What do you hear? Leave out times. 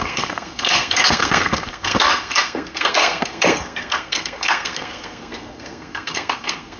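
Irregular metallic clicks and clanks of hands and tools working on a motorcycle engine.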